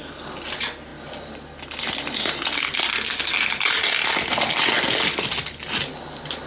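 Panini Prizm baseball card pack's foil wrapper crinkling as it is torn open by hand. It starts about one and a half seconds in and lasts for about four seconds.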